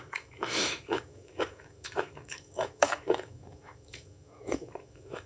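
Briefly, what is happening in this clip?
Close-miked chewing and crunching as a person eats a spicy Thai salmon salad with raw lettuce and cucumber: irregular wet crunches and mouth clicks.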